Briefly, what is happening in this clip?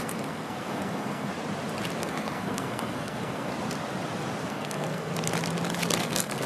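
Steady outdoor hiss, broken by two short runs of crackling clicks.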